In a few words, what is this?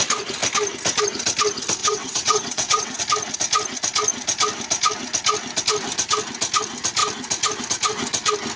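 diesel engine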